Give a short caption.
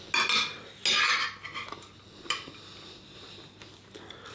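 Metal fork clinking and scraping against a ceramic dinner plate.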